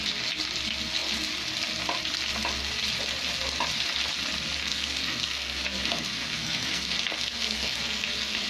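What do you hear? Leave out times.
Sliced red onions sizzling steadily in hot oil in a frying pan, with short scrapes and taps as they are stirred.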